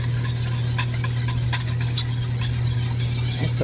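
Wire whisk stirring a cold slurry of cornstarch and water in a stainless steel saucepan, its wires clicking and scraping quickly against the pan, over a steady low hum.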